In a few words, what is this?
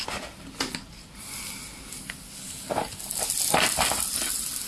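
plastic film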